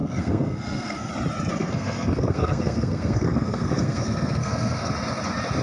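Combine harvester engine running steadily, a dense low rumble with a faint steady whine above it, with voices talking over it.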